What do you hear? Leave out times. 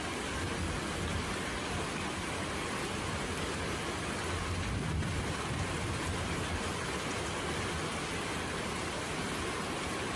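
Heavy tropical downpour: a steady, dense hiss of rain falling on leaves, roofing and the ground, with water streaming off the roof edge.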